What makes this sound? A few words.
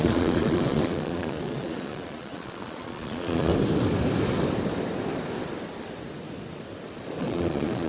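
sea waves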